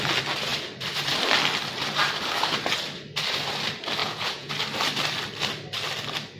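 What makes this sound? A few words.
aluminium foil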